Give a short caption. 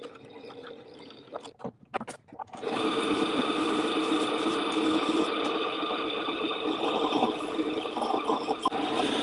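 Microlux 7x16 mini lathe running with a steady motor whine while a turning tool cuts the face of a spinning brass disc. The sound drops and breaks off briefly a few times.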